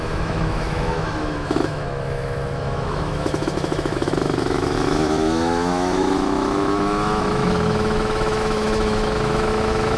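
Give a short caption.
Yamaha RX-King 135's two-stroke single-cylinder engine running under way. Its note holds steady for stretches.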